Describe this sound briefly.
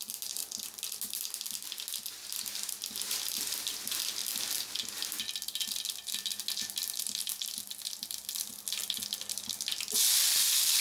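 Cooking oil heating in a pan with scattered small ticks and clicks.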